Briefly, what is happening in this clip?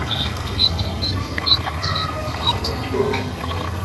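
Ducklings peeping, many short high chirps scattered throughout, over a steady low rumble.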